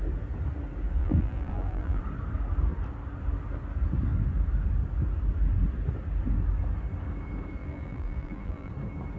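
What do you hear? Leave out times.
Distant CFM56-7B jet engines of a Boeing 737-700 running at taxi power, a faint steady whine under heavy wind rumble on the microphone.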